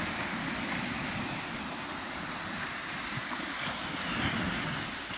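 Surf breaking and washing up a sandy beach, with strong wind buffeting the microphone; the wash swells briefly about four seconds in.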